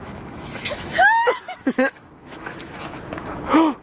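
Laughing gasps and squeals from a young woman: a high rising squeal about a second in, two short yelps around two seconds, and a falling cry near the end, over steady outdoor background noise.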